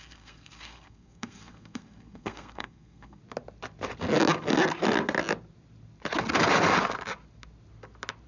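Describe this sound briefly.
Slime-filled rubber balloons being handled, peeled and cut open with scissors: bursts of close-up rubbing and tearing rubber noise.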